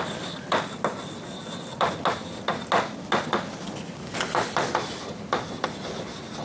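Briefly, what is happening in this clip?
Chalk writing on a blackboard.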